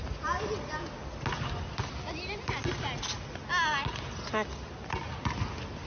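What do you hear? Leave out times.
Basketballs bouncing on an outdoor hard court.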